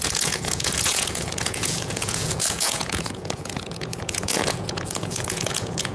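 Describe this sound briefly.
Plastic ice cream bar wrapper crinkling and crackling in the hands as it is squeezed and turned over.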